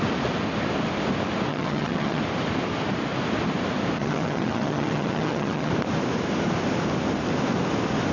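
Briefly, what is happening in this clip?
Muddy floodwater rushing steadily down a boulder-strewn creek bed in flood.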